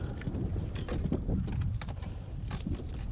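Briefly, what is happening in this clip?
Wind buffeting a GoPro action camera's microphone as a steady low rumble, with scattered clicks and knocks from handling gear on a plastic kayak.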